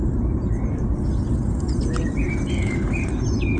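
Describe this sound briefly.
Small birds chirping, many short high calls throughout, over a low steady rumble.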